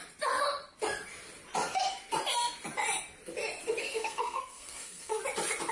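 A child coughing repeatedly in short bursts, mixed with laughter.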